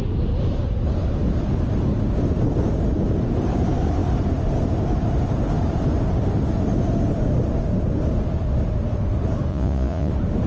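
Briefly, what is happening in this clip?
Steady low rumble of a car being driven: road, tyre and wind noise.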